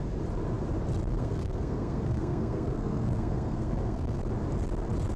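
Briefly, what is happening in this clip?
Loud, steady road and wind noise inside a car's cabin at motorway speed, dominated by a low tyre rumble.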